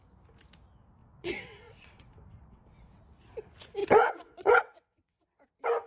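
A large dog barking in excitement: one softer bark about one and a half seconds in, then three loud barks, two close together and a third a second later. The dog is eager for the release to jump into the pool after a teasing "ready, set".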